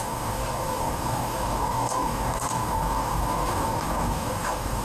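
About five scattered, sharp computer mouse clicks over a steady faint electrical hum.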